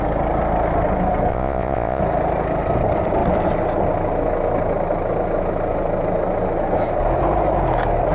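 Lada Niva 4x4's engine running at low revs as it drives slowly past. About six and a half seconds in it revs up and gets louder.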